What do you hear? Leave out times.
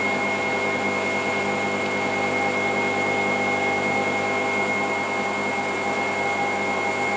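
Electric pottery wheel running at a steady speed while clay is thrown on it: a constant hum with a thin, high, steady whine above it.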